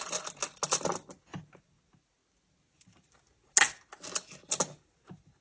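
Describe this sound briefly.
Orange agate beads clicking against one another and their ceramic dish as they are picked out and strung on beading wire.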